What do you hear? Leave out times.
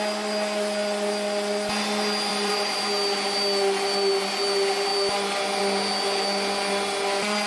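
Electric random orbital sander running steadily on the metal top plate of a Pioneer DJM-400 mixer, sanding off the old finish before repainting.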